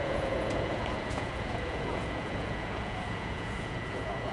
Nanzih District, Kaohsiung - Traffic Noise
In front of the entrance convenience stores, Traffic Noise, Sony ECM-MS907, Sony Hi-MD MZ-RH1
29 March, 15:37